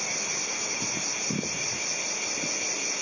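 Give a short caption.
A chorus of cicadas in the surrounding trees: a loud, steady, high-pitched pulsing buzz.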